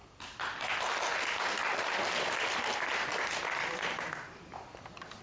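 Audience applauding. It starts about half a second in, holds for about four seconds, and dies away.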